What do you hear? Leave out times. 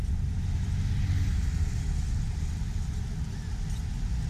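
Steady low rumble of outdoor city ambience, with road traffic passing.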